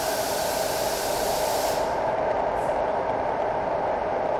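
Santiago Metro Line 6 train (Alstom AS-2014) running through a tunnel, heard from inside the car: a loud, steady running noise. A high hiss lies over it and stops about two seconds in.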